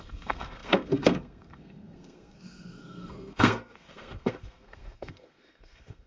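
A string of knocks and clanks as a folding step stool is set down on dirt in front of a Ford pickup and the truck's hood is unlatched and lifted. The loudest is a sharp clank about three and a half seconds in.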